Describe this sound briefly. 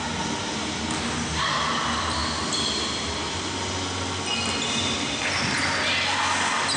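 Volleyball rally in a large echoing sports hall: the ball being struck, with several drawn-out high squeaks over it.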